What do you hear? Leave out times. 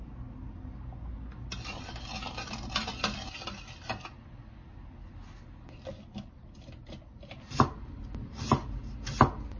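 Kitchen knife chopping food on a cutting board.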